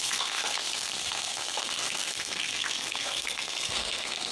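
Whole sea bass frying in hot oil in a wok: a steady sizzle with frequent small pops and spits, as it fries on its second side just after being turned with a spatula.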